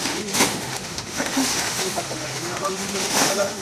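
Men's voices talking in the background, with a few sharp thumps as heavy sacks are handled and set down during hand-loading of a flatbed trailer.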